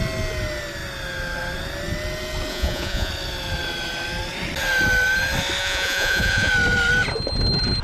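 Electric fishing reel motor winding in line with a fish on: a whine that slowly rises and falls in pitch over wind and wave rumble, stopping about seven seconds in.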